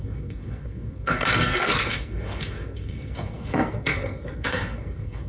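Art supplies being handled on a tabletop: paintbrushes and paint markers clatter as they are picked up and set down, a bunched rattle of knocks about one and a half seconds in, then a couple of single knocks.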